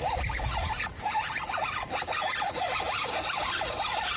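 Shimano FX 1000 spinning reel being cranked to retrieve a frog lure, a continuous run of short scratchy ticks.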